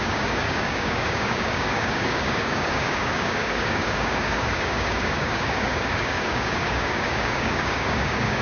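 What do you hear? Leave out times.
Steady rain falling on banana leaves and dense foliage, an even hiss of drops.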